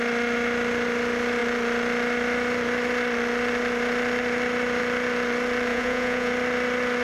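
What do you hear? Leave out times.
Tamiya radio-controlled buggy running at speed, its motor and gears giving a steady whine over road noise.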